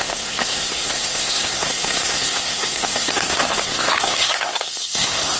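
Outdoor ambience: a steady faint hiss with scattered small clicks and ticks.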